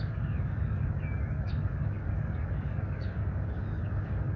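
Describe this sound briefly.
Birds chirping and calling over and over in short notes.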